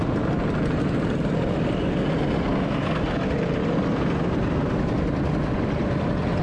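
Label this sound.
scooter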